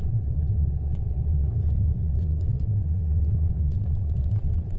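A car driving at a steady pace: continuous low rumble of engine and tyre noise, with a few faint ticks.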